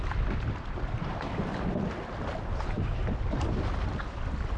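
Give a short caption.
Water splashing and slapping around a kayak as a school of bull red drum break the surface alongside it, many short irregular splashes over a low rumble of wind on the microphone.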